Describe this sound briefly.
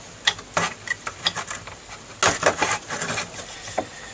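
Small clicks, taps and rustles from handling a small circuit board, its wires and a soldering iron while desoldering.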